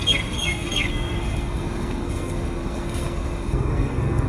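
A small bird chirps three quick descending notes in the first second over a steady low hum of outdoor background. Near the end this gives way to the low rumble of a car cabin.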